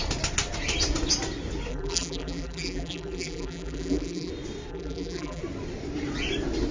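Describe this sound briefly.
Highflyer tumbler pigeons cooing in low, wavering rolls.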